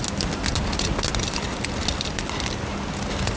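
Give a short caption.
Plastic parts of a vintage G1 Transformers Sharkticon Gnaw figure clicking and knocking as it is folded by hand from beast mode into robot mode: scattered sharp clicks at an uneven pace.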